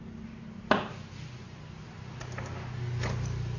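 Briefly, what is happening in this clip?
Oscilloscope probe accessories handled on a wooden bench.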